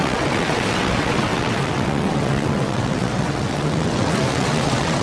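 Qiantang River tidal bore: a wall of churning water surging in and breaking along the river bank, a loud, steady rush of turbulent, breaking water.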